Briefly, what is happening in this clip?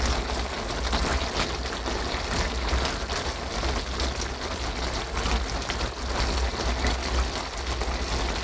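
Soy-and-chili sauce bubbling and sizzling in a frying pan as tofu and onions simmer: a dense, steady crackle over a low rumble.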